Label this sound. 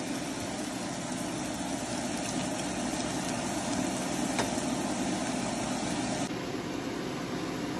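room noise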